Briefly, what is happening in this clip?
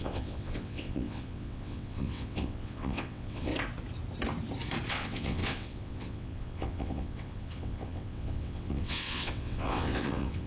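Greased internal parts of a Makita 6043D cordless drill being handled and fitted into the housing by hand: scattered light clicks and taps, with a few longer rubbing, scraping sounds.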